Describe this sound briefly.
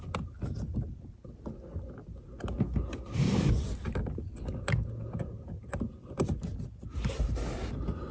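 Hands working a rubber-backed aluminum pedal cover onto a car's brake pedal: scattered small clicks and taps, with a couple of longer stretches of rubbing and scuffing.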